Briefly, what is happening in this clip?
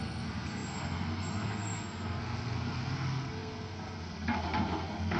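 Heavy diesel machinery, an excavator working dredged spoil, running steadily with a low engine drone.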